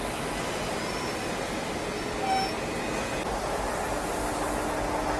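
Electric locomotive moving slowly along a station platform: a steady mechanical rumble, with a low steady hum joining in about four seconds in.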